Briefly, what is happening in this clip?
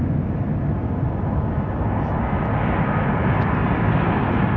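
Jet airliner engines at takeoff thrust, heard across open water.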